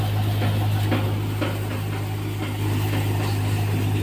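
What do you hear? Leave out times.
Threshing machine running steadily while threshing cowpea, with a constant low hum and scattered light ticks.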